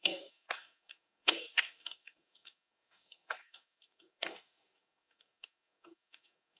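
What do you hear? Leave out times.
Pliers working the nut and screws of a ceiling-fan wall switch: irregular clicks and short scrapes of metal tool on metal and plastic as the fastener is gripped and turned.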